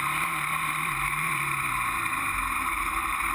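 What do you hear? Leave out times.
Honda 400EX ATV's single-cylinder four-stroke engine running as the quad is ridden.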